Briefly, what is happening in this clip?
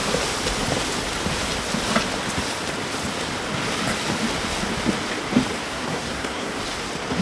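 Chickens calling a few times over a steady outdoor hiss.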